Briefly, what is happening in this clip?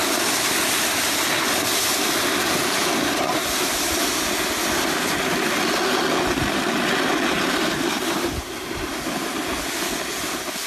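Snow hissing and scraping under a rider sliding down a ski slope, with wind buffeting the microphone.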